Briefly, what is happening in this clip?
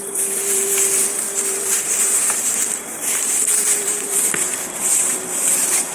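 Grass rustling and crackling as animals move through it, over a steady insect buzz.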